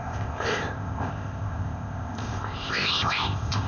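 A child's breathy whispering, faint about half a second in and louder about three seconds in, over a low steady hum.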